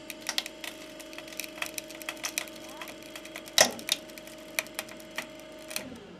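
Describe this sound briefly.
Hydraulic press running with a steady hum as it presses down on a screwed wooden joint.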